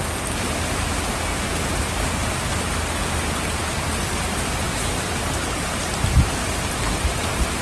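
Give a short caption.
Steady rain falling on trees and a wet street, an even hiss without a break.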